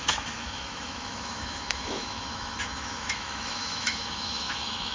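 Steady rushing of a blower-fed coal fire, with a faint fan whine. Over it come a handful of sharp metal clicks as steel tongs knock and grip against the crucible in the coals.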